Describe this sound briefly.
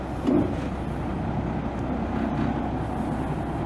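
International DT466 7.6-litre inline-six turbo diesel of a 1992 International 4900 dump truck running steadily.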